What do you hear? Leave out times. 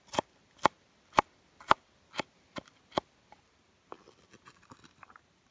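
Kitchen knife chopping an onion on a wooden cutting board.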